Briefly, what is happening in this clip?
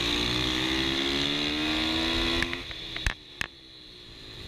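Kawasaki KLX110 pit bike with a 143 cc big-bore kit, its single-cylinder four-stroke engine revving up and down through the corners of the lap.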